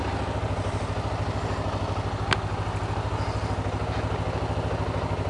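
Motorcycle engine idling steadily just after starting, faint, with a quick even pulse. A single short click about two and a half seconds in.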